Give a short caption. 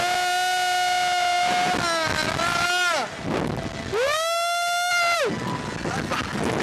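Riders on a reverse-bungee slingshot ride screaming in high-pitched falsetto.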